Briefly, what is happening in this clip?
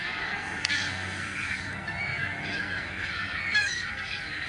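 A flock of trumpeter swans honking, many calls overlapping in a dense, continuous chorus.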